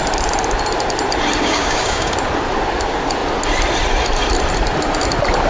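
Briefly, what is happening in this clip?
Spinning reel being cranked with a fish on the line, its gears giving a faint, fast ticking.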